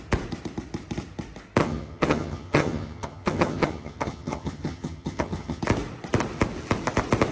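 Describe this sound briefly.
Display fireworks going off in rapid volleys: dense strings of sharp bangs and crackles.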